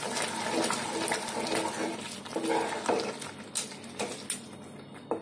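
Wooden spatula stirring thick dal in a metal pan, wet squelching and scraping, with a few sharp knocks of the spatula against the pan near the end.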